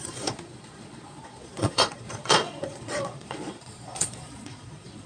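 Several separate sharp clicks and knocks from a guided-rod knife sharpening system being handled, its metal rod, guide and blade clamp knocking together; the loudest comes about two and a half seconds in.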